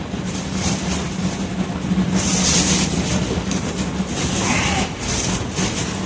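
Plastic spreader scraping and smearing epoxy across solar panel glass in repeated strokes, a soft swishing hiss, over a steady low hum.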